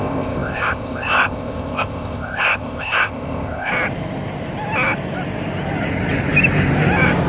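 Infant long-tailed macaque crying: short, squealing distress cries that bend up and down in pitch, repeated irregularly every half second to a second.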